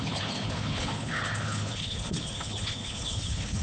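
Open-air ambience: a steady low hum, a few light clicks, and a thin, high chirping call in the second half.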